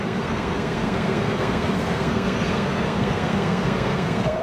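Steady rumble and hiss of an R32 subway train standing at the platform. Near the end a steady chime tone begins: the first note of the two-note door-closing chime.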